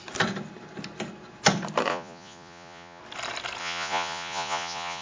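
A few clicks of handling as the fuel line is worked off the carburetor, then, a little over three seconds in, a steady thin stream of mixed gas from the snowblower's fuel tank splashing into a plastic tub as the tank drains.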